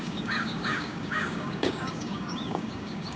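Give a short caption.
Long-handled digging tool chopping into hard soil.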